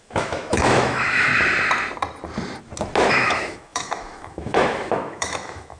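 Handling noise from a camera being repositioned: a few sharp clicks and knocks with rubbing and scuffing in between.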